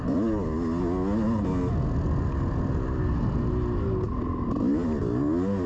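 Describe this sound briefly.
1986 Honda CR500's two-stroke single-cylinder engine under hard riding.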